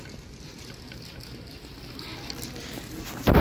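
Low, steady wind rumble on the microphone over faint open-street ambience, with a brief loud thump just before the end.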